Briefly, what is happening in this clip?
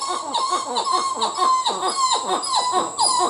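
Dusky titi monkey (Callicebus moloch) calling.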